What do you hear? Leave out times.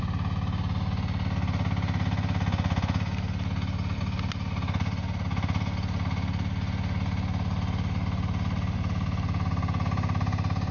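Diesel engine of a MACAO CT1 mini excavator running steadily while the machine digs a trench. A fainter higher tone bends up and down a few times over it.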